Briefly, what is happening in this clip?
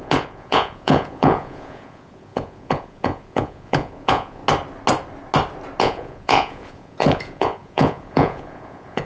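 Raw birch block being struck again and again with a steel edge tool as it is roughed out.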